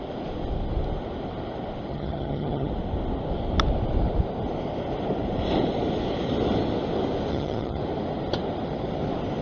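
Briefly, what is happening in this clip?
Ocean swell surging and breaking white over a rock ledge, in a steady wash that swells and fades.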